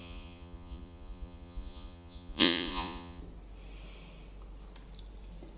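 A serving spoon tossing a chopped pasta salad in a bowl: soft, repeated stirring strokes with small ticks, and one sharp clink of the spoon against the bowl a little under two and a half seconds in.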